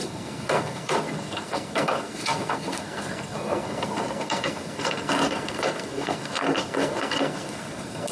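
Screwdriver turning out small screws from the metal chassis and rear-panel bracket of a Tektronix 7854 oscilloscope: irregular sharp clicks and light metallic rattling. The clicks come three at the start, then thicken into a busy run of small clicks and scrapes from about halfway to near the end.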